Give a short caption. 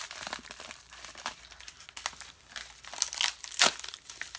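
Plastic bag crinkling and crackling as it is handled and pulled open by hand, in irregular sharp crackles.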